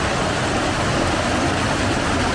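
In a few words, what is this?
river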